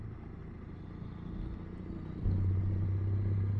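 Triumph T100 sidecar outfit's parallel-twin engine running on the move. About two seconds in, the engine note turns louder and steadier, then eases just before the end.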